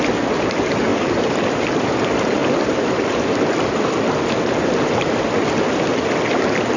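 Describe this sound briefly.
Fast river flowing over rocks: a steady, even rush of water with small splashes scattered through it.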